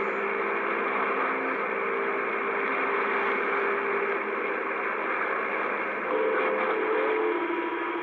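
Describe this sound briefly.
CB radio receiver putting out static.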